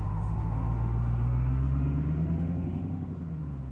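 Dodge Challenger SRT Hellcat Widebody's supercharged 6.2-litre HEMI V8 accelerating away, its note rising and getting louder over the first two seconds, then holding and easing off near the end. A faint whine climbs with the revs.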